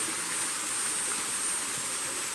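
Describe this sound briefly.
Waterfall.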